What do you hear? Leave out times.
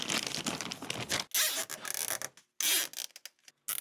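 Plastic zip ties being pulled tight around a small cable, making several zipping ratchet sounds in short spurts with pauses between.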